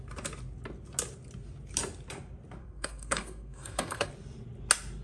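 Irregular sharp clicks and knocks, about fifteen of them, as cables, plugs and plastic equipment are handled, over a low steady hum.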